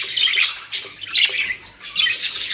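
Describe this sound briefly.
Budgerigars chattering and squawking in a cage: a near-continuous stream of quick high chirps and warbles.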